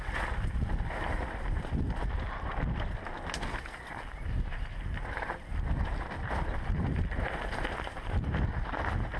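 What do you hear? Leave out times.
Mountain bike descending a loose, stony dirt trail: tyres crunching over gravel and rocks and the bike rattling over bumps, with constant wind buffeting on the GoPro's microphone.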